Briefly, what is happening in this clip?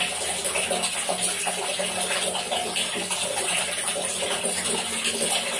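Water running steadily into a tub already holding water, splashing on the surface.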